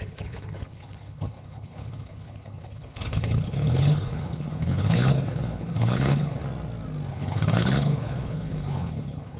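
1994 Chevrolet S10 Blazer's 4.3 L CPI V6 running through its true dual glass-pack exhaust. It idles, then from about two and a half seconds in is revved four times, each blip rising and falling back. The engine has a dead miss on one bank and is cutting up, which the owner puts down to the new spider injector or a bad plug, wire or ignition coil on that side.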